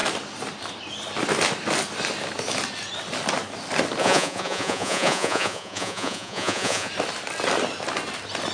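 Irregular scraping and rustling of dry sand being scooped into a plastic measuring container, filled up to its 1200 ml mark.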